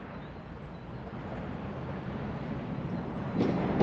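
Tatra T3 tram approaching on its track, its rumble growing louder, with two loud knocks from the wheels near the end.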